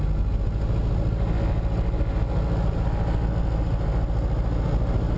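Diamond light aircraft's piston engine running at taxi power, a steady low drone heard from inside the cockpit, with the propeller turning.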